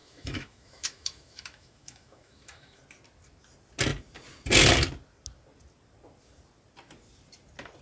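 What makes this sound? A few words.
LEGO bricks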